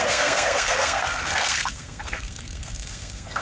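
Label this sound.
water splashing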